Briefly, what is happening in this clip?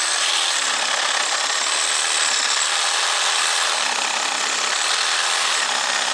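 Reciprocating saw cutting through a tree branch.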